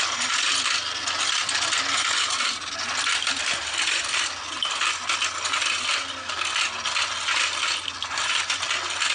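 Battery-powered Let's Go Fishin' toy pond turning, its plastic mechanism and fish clicking in a rapid, irregular stream of light clatter.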